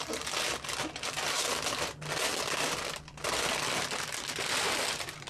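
Thin clear plastic packaging bag crinkling in irregular bursts as it is opened and a canvas cosmetic bag is pulled out of it.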